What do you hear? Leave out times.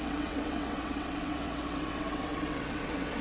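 Wood-Mizer LT35HD portable sawmill's engine running steadily.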